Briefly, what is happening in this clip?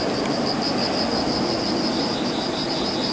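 Insects trilling steadily in a fast, pulsing chirr.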